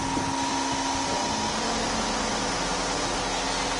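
Chiron FZ 40 vertical machining centre running: a steady mechanical whir with a few steady hum tones, no cutting strokes or impacts. A higher tone in it fades out a little under two seconds in.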